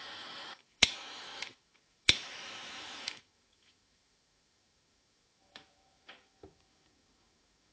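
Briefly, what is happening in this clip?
Heat tool shrinking heat-shrink tubing over crimped wire joints, in short bursts: a sharp click.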